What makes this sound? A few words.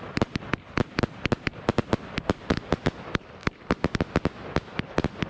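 fireworks battery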